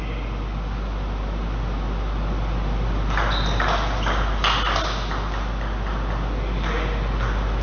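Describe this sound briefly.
Table tennis rallies: the ball clicking off the rackets and bouncing on the table in quick series, with pauses between points. A steady low hum runs underneath, and a few short high squeaks come during the rallies.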